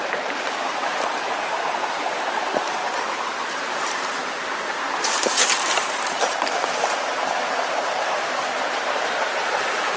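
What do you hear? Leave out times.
Steady rushing of flowing stream water.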